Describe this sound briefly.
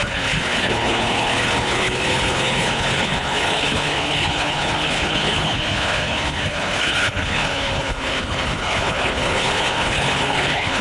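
Lancia Stratos HF's Ferrari Dino V6 engine pulling hard through the gears. The pitch climbs steadily several times, each climb cut off by a sharp drop at an upshift. Later it falls away and quietens as the car slows and changes down.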